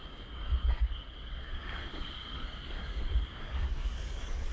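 Wind buffeting the camera microphone in heavy, gusty rumbles while a surfboard rides a small wave, with whitewater rushing and spraying beside the board. A thin steady high tone runs underneath.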